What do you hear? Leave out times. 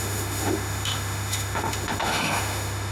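Metal utensils clinking against a tawa (flat griddle) while a chapati cooks.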